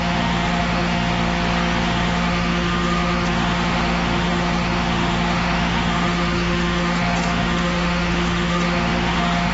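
Steady electrical hum with a faint hiss, holding several unchanging low tones. A few faint light clicks, around four and again about seven and a half seconds in, as small rhinestones are handled in a plastic case.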